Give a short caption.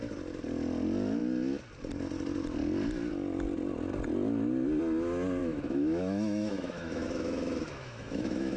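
Enduro dirt bike engine ridden off-road, its revs rising and falling again and again with throttle and gear changes, with brief drops where the throttle is shut.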